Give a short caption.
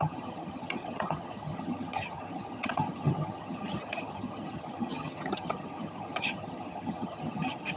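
Scattered, irregular clicks of a computer mouse and keyboard over a faint steady background.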